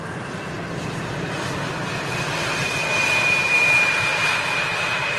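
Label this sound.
jet airliner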